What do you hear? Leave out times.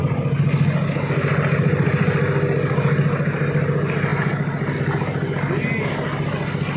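Small fishing boat's engine running steadily, driving the boat along at a constant speed.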